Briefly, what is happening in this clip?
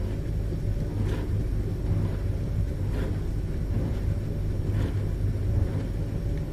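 Dishwasher running: a steady low motor hum under a wash of water, with light irregular taps through it.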